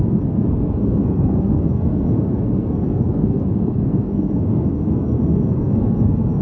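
Cabin noise of a Boeing 737-300 in flight: a steady, loud, low rush of its CFM56-3 turbofan engines and the airflow over the fuselage, heard through the cabin wall.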